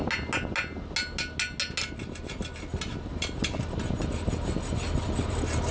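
A chipping hammer taps quickly along a 5/32 in 8010 stick welding rod lying on a steel beam, knocking off flux that has gone bad from getting wet. The crisp metallic taps come fast for about two seconds, then a few more, and give way to scraping near the end.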